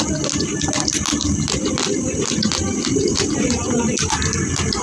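Raw basmati rice grains being chewed: a string of sharp, irregular crunches, several a second.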